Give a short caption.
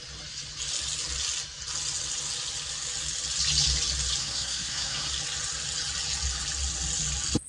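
Bathroom sink tap running steadily onto a soapy sea sponge as it is scrubbed and rinsed around the basin.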